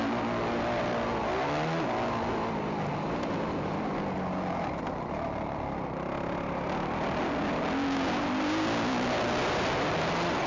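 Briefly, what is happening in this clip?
Motocross bike engine, a Yamaha YZ250F four-stroke single, revving up and down over and over as it is ridden hard round the track.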